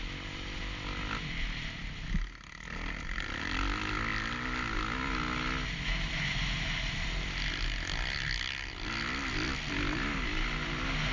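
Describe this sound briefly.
Dirt bike engine being ridden hard, revving up and down through the gears, with wind rushing over the on-bike camera's microphone.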